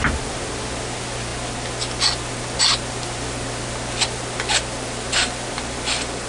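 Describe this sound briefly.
Soldering iron tip being filed: short, separate scraping strokes at irregular intervals.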